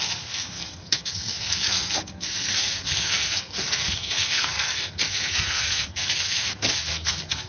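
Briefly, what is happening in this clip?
Thin clear plastic film crinkling and crackling as hands wrap it over and tuck it around a block of dough on a plate.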